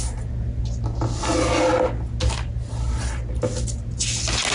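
Hands rubbing over a sheet of letter-size paper folded in half on a wooden table, pressing in the crease. A sharper paper rustle comes near the end.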